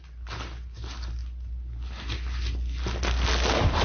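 Pages in clear plastic sleeves being leafed through in a ring binder: a continuous rustling and crinkling that grows louder toward the end as the stack is turned over.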